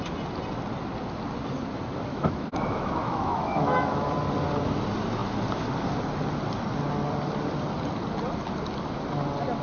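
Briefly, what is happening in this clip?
Steady city road traffic: buses and cars passing on a wet road.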